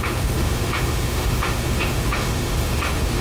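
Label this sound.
ceiling fan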